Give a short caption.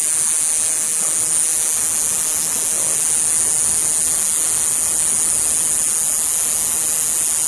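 Male citrus cicada (Diceroprocta apache) singing: a steady, high-pitched buzz made by its vibrating tymbals, unbroken throughout.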